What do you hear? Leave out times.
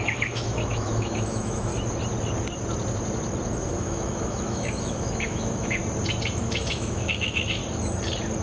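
Insects trilling steadily at a high pitch.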